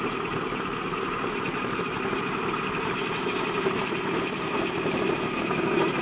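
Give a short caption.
Electric grinding mill running steadily, grinding dried ginger slices into powder.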